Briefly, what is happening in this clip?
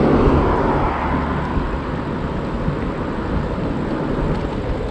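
Wind and tyre noise from an electric bike ridden along a roadside path, with several swells and fades as traffic passes on the road alongside.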